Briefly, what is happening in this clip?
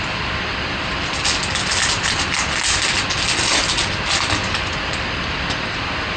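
Plastic wrapper of a football trading-card pack being torn open and crinkled by hand.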